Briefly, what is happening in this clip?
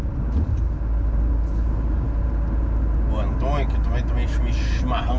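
Steady engine and tyre rumble heard from inside the cabin of a vehicle cruising along a road.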